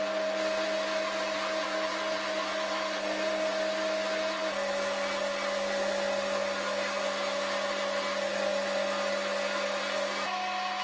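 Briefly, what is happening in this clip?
Foreman TB1835 mini lathe running steadily under a facing cut on an aluminium bar, its motor whining over a steady hum.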